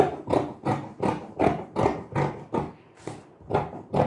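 Fabric scissors snipping through printed fabric laid on a table, a steady run of cuts about two to three a second.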